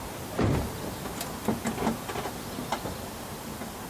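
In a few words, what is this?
car door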